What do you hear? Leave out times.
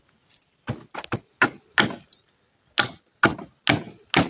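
Small hand axe chopping into a dry, hollow log.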